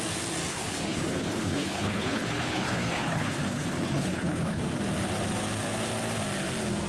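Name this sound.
motorcycle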